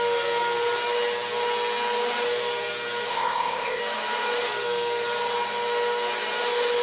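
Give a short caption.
Upright vacuum cleaner running steadily: a constant motor whine over a loud rush of air as it is pushed over a rug and a wood floor.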